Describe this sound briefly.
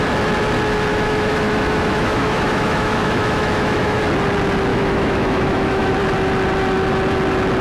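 Inline-four sportbike engine cruising at highway speed under heavy wind rush.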